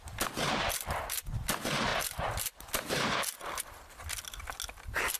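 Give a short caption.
Gunfire.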